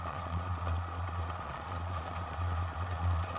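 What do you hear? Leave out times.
Milwaukee Road Hiawatha model passenger train running on the layout track.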